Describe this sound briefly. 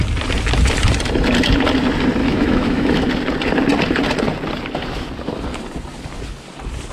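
Mountain bike riding over bumpy grass: tyres rumbling and the bike rattling, with wind buffeting the microphone.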